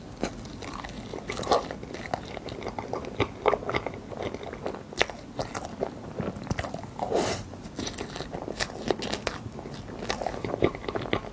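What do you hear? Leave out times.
Close-miked chewing of soft, creamy rainbow crepe cake: wet mouth sounds with many short, irregular smacks and clicks.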